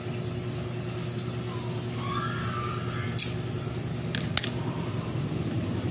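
Barber's scissors snipping hair in quick light clicks, with a sharper click about four seconds in, over a steady low hum.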